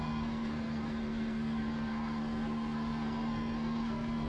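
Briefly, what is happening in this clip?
1989 Kawasaki B1's two-stroke single-cylinder engine running under way.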